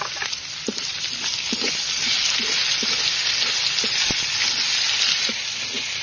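Chopped garlic, sliced lemongrass, shallots and chili sizzling in hot oil in a large wok, stirred with a metal spatula that clicks and scrapes against the pan. The sizzle grows louder about two seconds in and eases about a second before the end.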